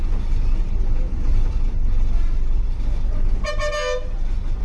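Steady low rumble of a bus's engine and road noise heard from the driver's cabin, with one short vehicle-horn toot about three and a half seconds in.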